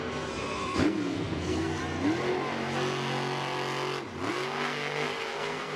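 Hot Wheels monster truck's supercharged V8 engine revving hard. Its pitch dips sharply and climbs back twice, about half a second in and again just past three and a half seconds in, with steady high revs in between.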